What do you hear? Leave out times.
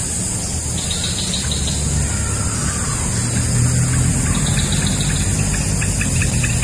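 Insects chirring steadily at a high pitch.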